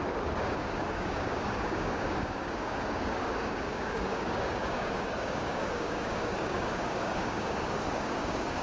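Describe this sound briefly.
Steady rush of water from a waterfall plunging into its pool and the stream below it spilling over rocks, an even noise that does not change.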